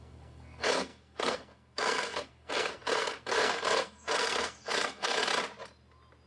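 About a dozen short rasping strokes, roughly two a second, from a tool being worked on an old outboard motor. They start half a second in and stop near the end.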